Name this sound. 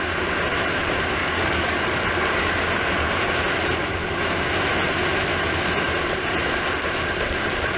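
wind noise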